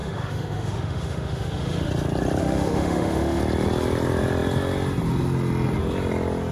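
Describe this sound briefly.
Kawasaki Caliber motorcycle engine running as the bike is ridden past.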